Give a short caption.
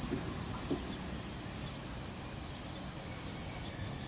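Passenger train's wheels squealing on the station track.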